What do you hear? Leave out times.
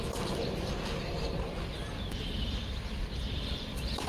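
Tennis balls struck by rackets during a point.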